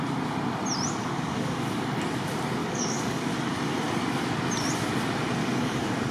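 Steady, low rushing background noise, with a bird repeating a short high call that dips and rises again, about once every two seconds.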